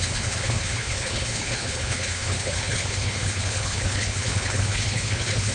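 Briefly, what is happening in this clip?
Small garden koi pond waterfall splashing and trickling steadily.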